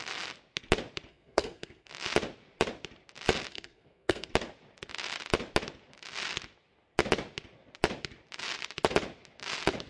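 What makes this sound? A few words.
fireworks cake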